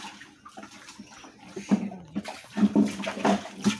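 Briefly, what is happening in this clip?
Water pouring and splashing as cooking pots are handled, broken by a few sharp knocks.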